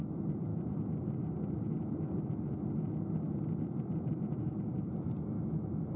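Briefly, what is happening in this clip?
Boeing 747-400's General Electric CF6-80C2 engines and the rush of air past the fuselage, heard from a window seat beside the wing. It is a loud, deep, even rumble that holds steady in flight, with no change.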